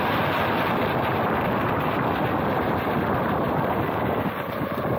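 Electric skateboard rolling fast on asphalt on 127 mm airless 3D-printed TPU wheels: a steady road rumble with wind buffeting the microphone, easing slightly near the end.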